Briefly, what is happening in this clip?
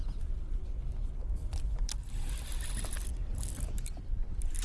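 A fishing cast from a boat.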